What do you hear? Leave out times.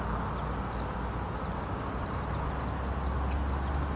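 Insects calling in a garden.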